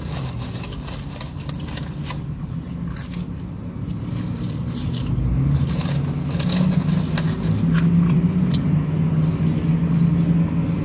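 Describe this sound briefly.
Car engine running, heard from inside the cabin.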